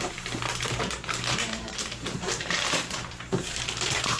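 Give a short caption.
Plastic packaging crinkling and rustling with scattered clicks and light knocks, as an all-in-one PC is unwrapped by hand and set on its stand.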